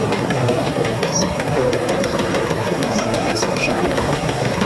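A train running over rails on a film soundtrack played through loudspeakers in a hall: a steady rumble with fast rail clicks and a few short, high metallic squeaks.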